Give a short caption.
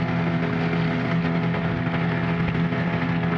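Speedboat's outboard motor running steadily at high speed, a constant-pitch drone heard from aboard, over the rush of water along the hull.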